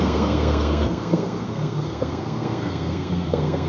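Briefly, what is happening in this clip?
Hino diesel trucks driving past one after another, their engines running steadily with a deep drone.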